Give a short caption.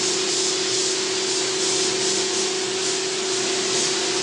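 Gravity-feed air spray gun hissing steadily as compressed air atomizes the finish, over a steady low hum.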